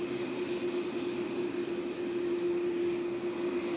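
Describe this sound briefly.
Boeing 787 Dreamliner's jet engines running at taxi idle: a steady whine with one constant tone and a fainter higher tone above it.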